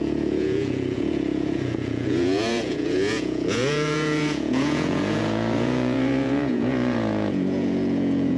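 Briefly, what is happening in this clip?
Single-cylinder off-road engine revving up and down over and over, its pitch rising and falling with the throttle, with occasional knocks and rattles.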